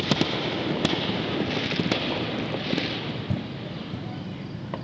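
Fireworks going off: a quick cluster of sharp bangs near the start and another about a second in, over a steady noisy background.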